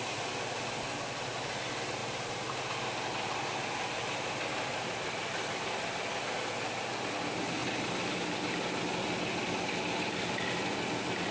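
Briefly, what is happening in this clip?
Steady drone of woodworking machinery running in a furniture workshop.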